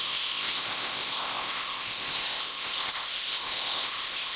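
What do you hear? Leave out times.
Electric demolition hammer running continuously.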